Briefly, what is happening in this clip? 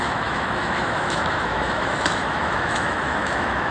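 Steady outdoor rushing noise with no clear single source.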